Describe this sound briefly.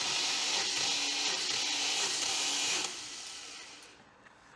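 Rover V8 turned over on its starter motor for a compression test.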